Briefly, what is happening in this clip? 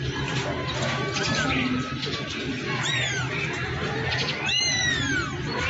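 Several young kittens mewing over and over in short, high-pitched cries that overlap one another.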